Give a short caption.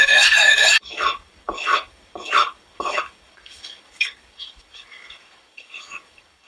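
Axe bit being sharpened by hand, a flat sharpening tool rubbed back and forth along the steel edge, with a metallic ringing rasp.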